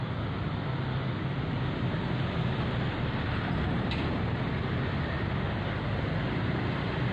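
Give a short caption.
Steady traffic noise from vehicles on a busy road, an even rushing hum with no break.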